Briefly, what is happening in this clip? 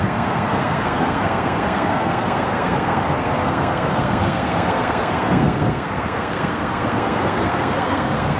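Airbus A320-family jet airliner rolling out on the runway after landing, its turbofan engines giving a steady rushing noise with a low hum that drifts in pitch.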